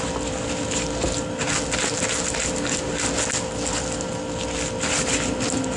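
Gloved hands rubbing chili seasoning paste into salted napa cabbage leaves for kimchi: irregular wet squishing and slapping of the leaves in the basin.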